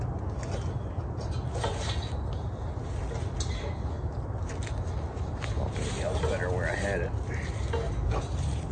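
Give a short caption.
Scattered metallic clinks and rattles as a steel garden stake is knocked and worked against a chain-link fence, over a steady low rumble.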